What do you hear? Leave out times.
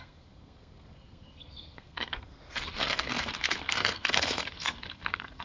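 Paper wrapping rustling and crinkling as a burger in a flatbread is handled and folded on it, in two spells.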